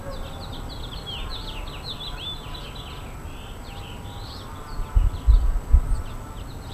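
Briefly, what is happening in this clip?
Small birds chirping in bursts of quick calls.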